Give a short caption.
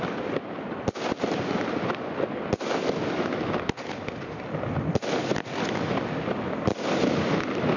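Gaoo 'Blue Tail' 13-shot, 25 mm-calibre consumer firework battery firing.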